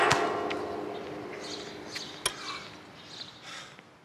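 Outdoor basketball hoop's metal rim and backboard slammed by a dunk: a loud clang, then the hoop ringing on and slowly dying away over about three seconds. A basketball bounces on the court just after the slam, and there is another sharp knock about two and a half seconds in.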